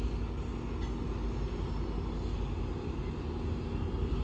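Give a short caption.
EXO commuter train moving off at a distance: a steady low rumble and engine drone.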